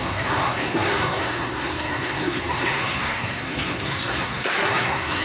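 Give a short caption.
Hands handling black poly drip tubing and an orange plastic Netafim SPDT emitter installation tool: rustling and soft knocks over a steady hiss.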